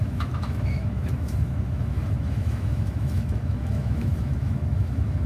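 A steady low rumble with a few faint clicks between about half a second and a second in.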